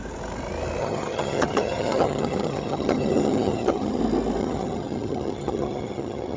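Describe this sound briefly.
A 16mm-scale garden railway railcar, driven by a gearhead motor through a bevel gear, running along the track with a steady mechanical rattle and scattered clicks of the wheels on the rails.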